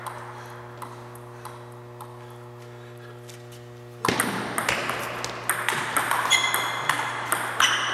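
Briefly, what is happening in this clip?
Table tennis rallies: the ball clicking off the paddles and bouncing on the table in quick exchanges, in several bursts with pauses between points. A steady low hum runs underneath.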